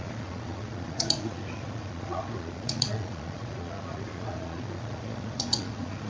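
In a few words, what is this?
computer mouse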